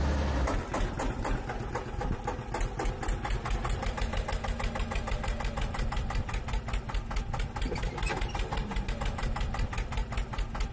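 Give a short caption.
Diesel vehicle engine running with a fast, even chug.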